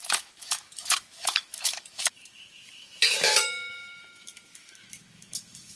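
Fish pieces being shaken and tossed with spices in a stainless steel bowl, the bowl clicking and clinking about four times a second. About three seconds in, a steel bowl is knocked or set down with a single ringing clang that fades away.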